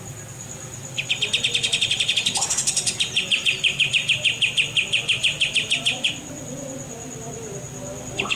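Cucak jenggot (grey-cheeked bulbul) giving its 'besetan' call, a fast rattling series of notes at about seven a second. The series starts about a second in, stops about two-thirds of the way through, and starts again just before the end. A thin steady high tone runs under it.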